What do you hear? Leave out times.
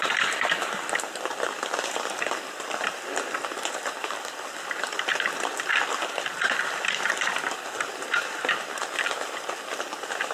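Two red deer stags fighting during the rut, their antlers clattering and clacking together in three spells of sharp clicks and knocks.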